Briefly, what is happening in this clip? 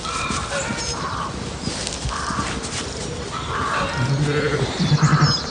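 Zwartbles sheep bleating.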